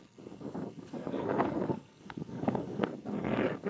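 Wind buffeting the microphone in gusts, a loud uneven rushing that rises and falls.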